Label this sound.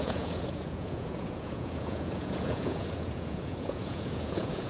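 wind and waves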